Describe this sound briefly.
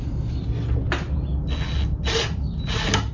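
A cordless impact driver runs steadily, rattling as it drives coarse-thread pocket-hole screws into plywood.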